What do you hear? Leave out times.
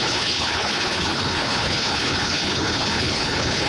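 An Airbus EC135 P2+ helicopter running steadily on the ground, its twin Pratt & Whitney PW206B turboshaft engines whining under the rotor noise at an even level.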